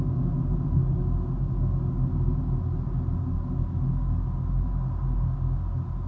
Vilnius, Lithuania, lifts base
Liepkalnis' winters skiing base. Geophone on lift's base
Vilniaus apskritis, Lietuva, 17 October 2020, ~14:00